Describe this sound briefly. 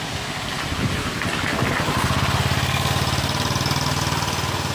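A small engine runs with an even, rapid pulsing.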